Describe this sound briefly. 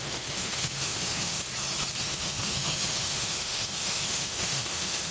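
Egg-and-flour-coated chicken strips deep-frying in hot oil.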